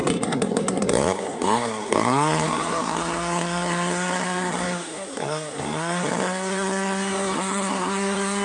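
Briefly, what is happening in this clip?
Makita-badged two-stroke chainsaw, built on the Echo 281 design, revved to full throttle and held at high, steady revs, running strong.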